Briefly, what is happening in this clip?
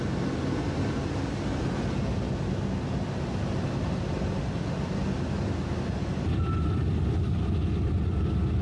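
Steady drone of a Boeing B-29 Superfortress's four Wright R-3350 radial engines in flight, heard mostly from inside the aircraft.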